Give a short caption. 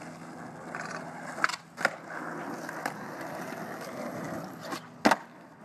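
Skateboard wheels rolling over rough concrete, broken by a few sharp clacks of the board against the ground.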